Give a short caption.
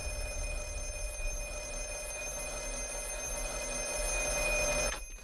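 A telephone bell ringing.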